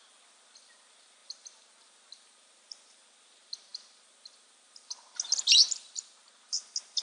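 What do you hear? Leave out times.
Brown-headed parrots calling at a waterhole.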